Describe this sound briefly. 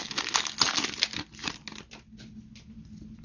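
Plastic wrapper of a 2010 Score football card pack crinkling as it is torn open by hand.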